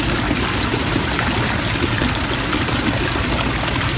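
Tiered stone fountain, with thin streams of water spilling from the upper bowl and splashing steadily into the pool below.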